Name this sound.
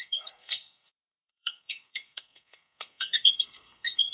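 monkey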